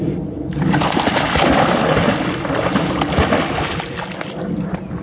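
Water splashing as a puppy thrashes and paddles in shallow water, a noisy rush of splashes from about a second in that fades out near the end.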